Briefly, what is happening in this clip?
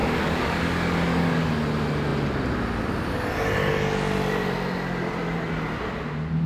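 Luxury cars, among them a Mercedes-AMG G 63 and a Bentley Continental GTC convertible, driving off one after another with traffic noise. Their engine notes rise and fall in pitch as they accelerate, and the sound changes abruptly at several cuts between clips.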